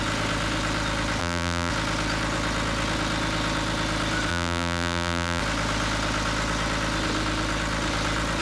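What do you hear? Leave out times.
Cat D3C dozer's diesel engine running loudly at a steady speed.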